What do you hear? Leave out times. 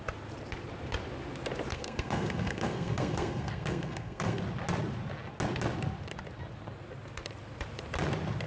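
Aerial firework shells bursting overhead.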